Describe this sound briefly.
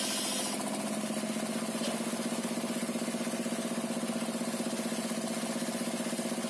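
A single-cylinder Dompeng diesel engine drives a circular saw table, running steadily with a fast, even beat.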